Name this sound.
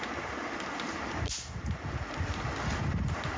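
bug zapper racket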